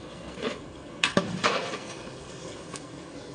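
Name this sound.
ladle in pot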